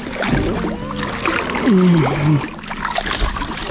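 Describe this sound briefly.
A barramundi thrashing and splashing at the surface beside a boat as it is scooped into a landing net, with sharp knocks and rattles of the net and gear against the hull.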